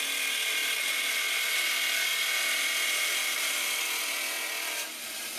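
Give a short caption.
Ellis 1600 metal-cutting bandsaw starting up and running its 1-inch blade through a rectangular steel tube. It is loudest mid-cut.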